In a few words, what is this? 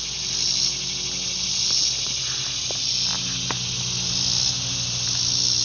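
cicada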